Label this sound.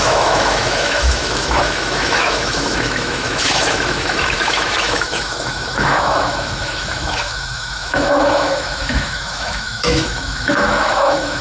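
pouring water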